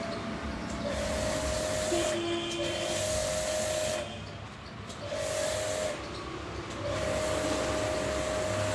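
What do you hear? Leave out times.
A pressure washer spraying snow foam through a foam lance: a steady hiss with a steady hum from the machine.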